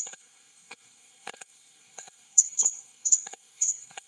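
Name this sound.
hanging parrot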